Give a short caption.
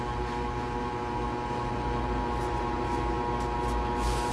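Ceiling fan running at speed: a steady electric motor hum made of several constant tones over a low rumble.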